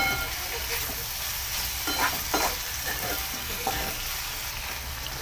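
Metal ladle stirring val (field bean) pods frying in oil in a metal kadhai, cooked dry with no water: a steady sizzle, a sharp ringing clink of the ladle on the pan at the start, and a few scraping strokes about two seconds in.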